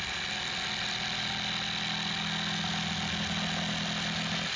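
A Mailtank SH29 550 W single-speed jigsaw running steadily at full speed with no load, its motor whine and blade mechanism buzzing at an even pitch.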